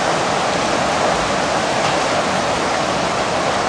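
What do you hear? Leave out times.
Steady rush of river water pouring through the gates of a weir.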